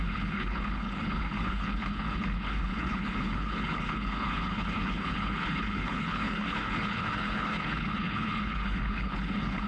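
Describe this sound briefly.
IMCA Sportmod race car's V8 engine running hard at speed, heard from inside the cockpit, its pitch holding steady throughout.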